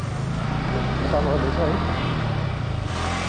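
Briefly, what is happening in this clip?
Motorcycle engine running at low revs as the bike moves off and rides slowly, heard from the rider's seat.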